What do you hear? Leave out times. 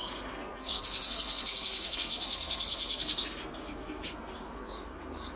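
Domestic canary singing.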